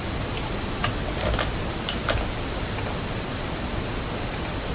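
A handful of faint, irregular clicks from working a computer's mouse and keys, over a steady background hiss.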